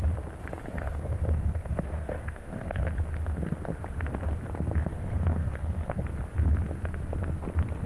Vilnius, Lithuania, moving ice in river
Moving ice in river Neris. Recorded with contact microphones and geophone
3 March, ~13:00